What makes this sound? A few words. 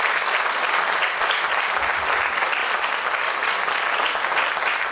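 audience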